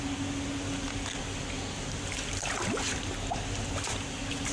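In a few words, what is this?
toy motor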